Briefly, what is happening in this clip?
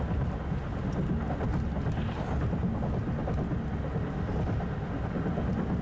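Steady low rumble of a passing double-stack intermodal freight train, its wheels rolling over the rails.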